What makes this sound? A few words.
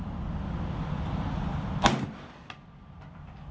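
pistol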